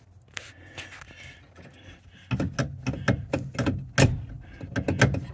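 Irregular clicks, taps and knocks of hands working metal parts at the base of the steering column. A few isolated clicks at first, then a busier run of knocks from about halfway through.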